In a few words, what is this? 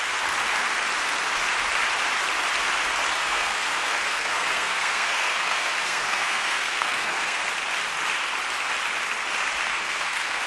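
audience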